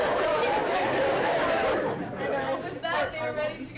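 Many girls' voices chattering at once in a large room. About halfway through, one voice rises clearly above the rest.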